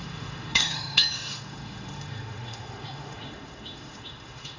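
Two ringing clinks of a metal spoon against a steel plate about a second in, then a bird chirping repeatedly, short rising chirps a little over twice a second.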